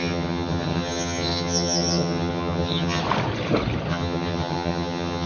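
Small songbirds chirping in short high bursts, several in quick succession early on and single chirps later, over a steady hiss of breeze and rippling river water. A brief rush of noise comes about halfway through.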